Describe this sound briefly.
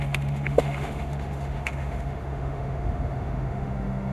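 A steady low hum and rumble, with a few sharp knocks and clicks from rod, reel and kayak handling while a small bass is reeled in to the kayak.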